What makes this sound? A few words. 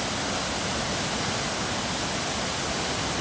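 stream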